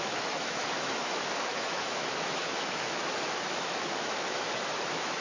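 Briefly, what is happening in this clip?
Rushing water of a mountain river tumbling over boulders, a steady loud wash of noise.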